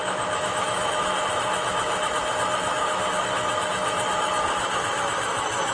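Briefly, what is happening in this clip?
A Loksound 5 sound decoder in an HO-scale WDG4 diesel model plays the diesel prime mover with its air compressor running, during the decoder's automatic rev-up cycle. Several steady tones hold.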